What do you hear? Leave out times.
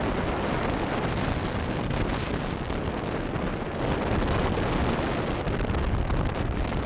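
Heavy wind buffeting the microphone, mixed with the rush of the bow wave and spray from a K130 corvette running at about 26 knots.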